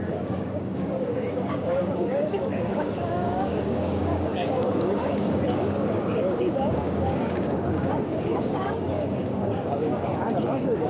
On the main square of Maastricht, people drinking coffee, tea and beer on the bar terraces.
Maastricht, Netherlands